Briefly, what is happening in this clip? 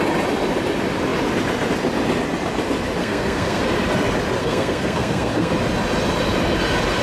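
Freight cars of a CSX manifest train rolling past at close range: a steady, loud rumble and clatter of steel wheels on the rails, with steady high-pitched tones running through it.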